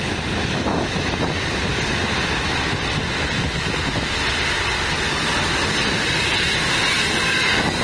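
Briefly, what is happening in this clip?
Rolls-Royce Trent 7000 turbofans of an Airbus A330-900neo running steadily at low thrust as the airliner taxis past, a continuous rumble and hiss.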